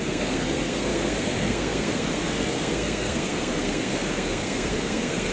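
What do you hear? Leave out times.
Steady rushing of the swollen Parvati river, churning over rocks in muddy rapids.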